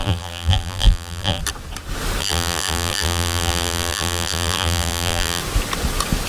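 Light, sharp clicks and ticks at irregular intervals from a spinning reel being cranked as line is reeled in.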